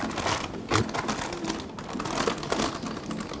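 Plastic anti-static bag around a graphics card crinkling as it is handled and unwrapped, in irregular rustles and light clicks.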